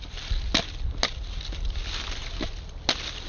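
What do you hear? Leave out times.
Knife blade scraping and shaving the tough outer fibrous layer off a fresh yucca flower stalk: rapid crisp scraping strokes with sharp cracks as fibres split away.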